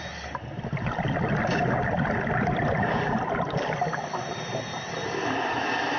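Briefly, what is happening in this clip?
A scuba diver breathing through a regulator underwater.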